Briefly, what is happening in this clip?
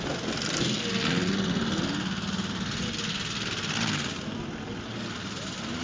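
Air-cooled Volkswagen flat-four engines of a dune buggy and an off-road Beetle revving on a dirt course, their pitch rising and falling repeatedly as the drivers work the throttle.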